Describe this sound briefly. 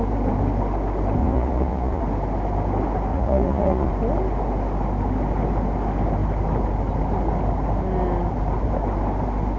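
Small boat's motor running steadily underway, a constant low drone mixed with water rushing along the hull.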